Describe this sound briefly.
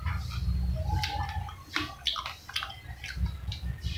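Close-up chewing of fried chicken pakora with raw onion: wet mouth clicks and crisp crunches in an irregular run, with fingers picking through the food on a paper plate.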